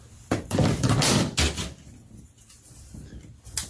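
Hard plastic model-kit sprues clattering as they are handled and set down on a wooden table: a cluster of knocks and rattles in the first two seconds, then a couple of sharp clicks near the end.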